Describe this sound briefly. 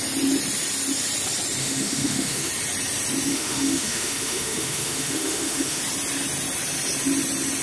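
Steady hissing rush from road-repair machinery, like air or spray blasting, with a faint on-and-off engine hum underneath.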